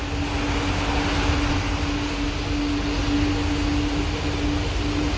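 The GM 427 big-block V8 of a 1979 GMC 6000 school bus running at a steady cruise, heard from the cab with road noise. The sound drops out for an instant near the start, then goes on as a steady, higher drone.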